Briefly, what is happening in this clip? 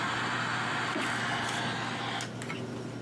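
Static hiss from the small speaker of a Grundig E Traveller VII portable radio, switched on and not tuned to a station.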